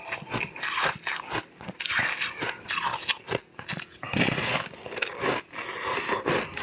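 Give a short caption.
A person biting and chewing a crisp, granular purple star-shaped block: a dense, continuous run of crunches and crackles.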